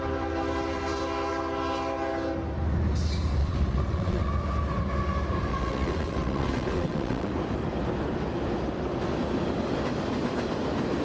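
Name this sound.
freight train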